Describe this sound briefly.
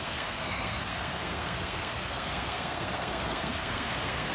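Waterfall splashing steadily into a pool.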